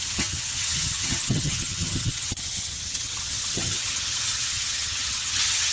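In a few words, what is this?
frying food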